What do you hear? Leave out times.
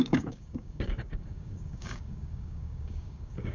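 Cordless drill driving screws into wooden deck boards.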